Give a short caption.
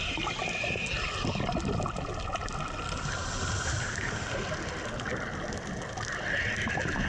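Underwater sound picked up by a diver's camera.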